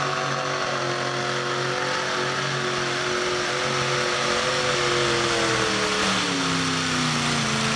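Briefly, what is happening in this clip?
Mini two-wheel-drive pulling truck's engine held at high revs under full load as it drags a weight-transfer sled down the dirt track, a steady high engine note.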